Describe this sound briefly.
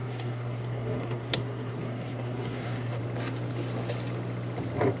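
Blue painter's tape being snipped with scissors and pulled and wrapped around a 3D-printed plastic lens adapter.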